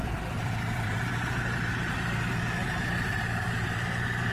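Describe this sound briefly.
Boat engine running steadily at a constant speed while the boat is under way, a low even hum with a hiss of water and wind over it.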